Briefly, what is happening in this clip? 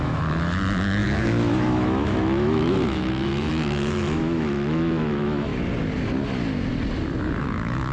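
Motocross dirt bike engine revving hard, heard from on the bike, its pitch climbing and dropping again and again as the throttle is worked through the gears over the jumps.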